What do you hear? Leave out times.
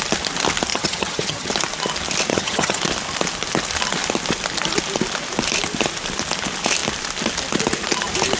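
Steady rain, with many close raindrops ticking irregularly over a constant hiss.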